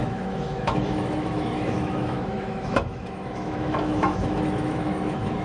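Nomura NN32YB2 CNC Swiss-type lathe running with a steady mechanical hum made of several held tones. Four sharp clicks sound over it, the loudest about halfway through.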